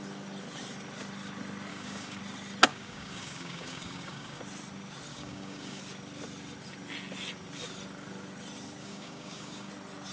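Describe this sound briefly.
Steady low motor hum with a few sharp clicks scattered through it, while a sewer camera's push cable is hauled back out of the pipe.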